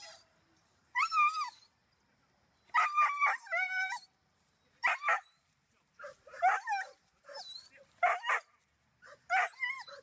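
A dog yipping and whining in high-pitched calls, repeated about once a second, some bending up and down in pitch.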